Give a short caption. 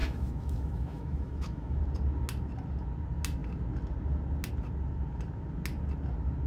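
Flush cutters snipping excess component leads off a freshly soldered circuit board.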